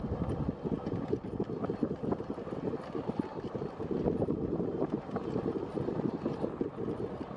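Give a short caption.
Small vehicle driving slowly along a paved lane: a steady rumble of motor and tyres, with wind buffeting the microphone.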